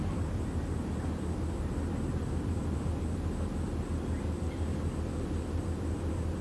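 Steady low engine drone of a large ship, the car ferry's diesels running as she leaves port. A faint high-pitched pulsing, a few pulses a second, sounds over it.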